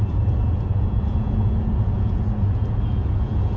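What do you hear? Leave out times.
Steady low rumble of tyres and engine heard inside a car cabin while driving at highway speed.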